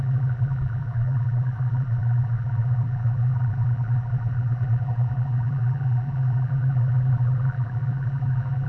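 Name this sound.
motorcycle engine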